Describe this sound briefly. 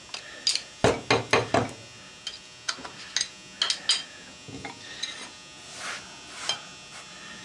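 Screwdriver scraping and picking inside a cast aluminium motor end bell, digging out the oil-impregnated felt around the bearing, with light metal clinks and taps of the tool against the casting. Irregular.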